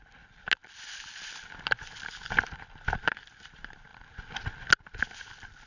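Skis cutting through deep powder snow: a rushing hiss of snow with irregular knocks and thumps as the skier turns and bounces down the slope.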